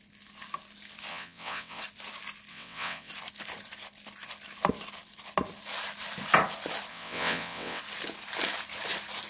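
A hand in a thin plastic glove mixing crisp roasted seaweed flakes through seasoned blanched scallions in a plastic bowl: irregular crinkling and rustling of the glove and the dry seaweed. It grows busier and louder about five and a half seconds in, with a few sharper clicks.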